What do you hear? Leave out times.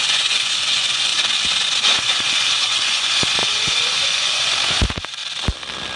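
High-pressure waterjet hissing steadily as it blasts a skateboard wheel spinning at high speed, the spray rattling around the tank.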